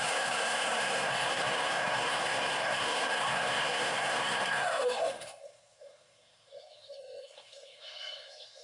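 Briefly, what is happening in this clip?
Sieg SC3 mini lathe running, turning the side of an aluminium disc, with a steady motor whine and cutting hiss.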